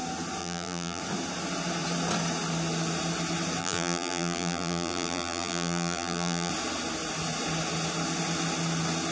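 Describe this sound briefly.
Hydraulic pump of a radio-controlled CAT 336 model excavator humming steadily as the boom swings and the bucket digs, the hum dropping out briefly now and then.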